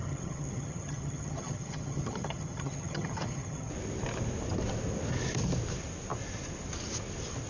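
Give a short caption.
Scattered knocks and clunks on a Hobie Outback kayak's plastic hull as the paddle and gear are handled, over a steady low rumble.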